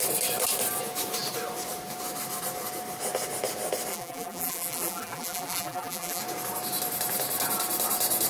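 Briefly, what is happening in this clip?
Pencil scratching and rubbing on sketchbook paper in quick back-and-forth strokes.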